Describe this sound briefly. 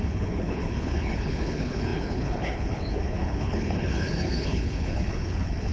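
Covered hopper grain cars of a freight train rolling past close by: a steady rumble and clatter of steel wheels on the rails.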